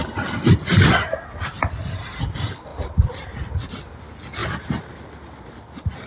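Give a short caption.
Crunching and scuffing of footsteps and paws on a snowy dirt trail, mixed with rubbing noise.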